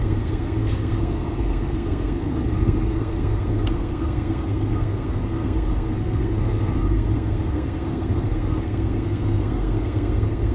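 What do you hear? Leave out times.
Steady low rumble of heavy machinery running, engine-like.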